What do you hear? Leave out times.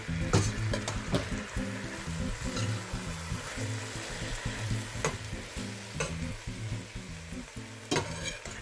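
Chopped tomatoes, bell peppers and carrots sizzling in oil in a stainless steel pot while being stirred with a metal spoon, with a few sharp clinks of the spoon against the pot.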